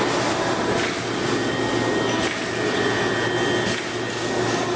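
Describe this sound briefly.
Plastic bag-making machine with wicketer running: a steady motor and blower hum with occasional short clicks from the machine's mechanism.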